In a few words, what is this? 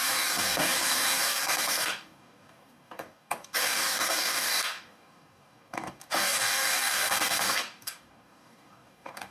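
electric screwdriver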